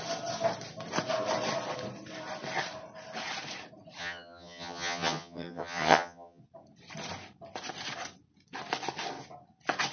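Knife cutting a large raw fish into pieces on a cutting board: faint, irregular slicing and crunching strokes, with a sharper click about five and a half seconds in.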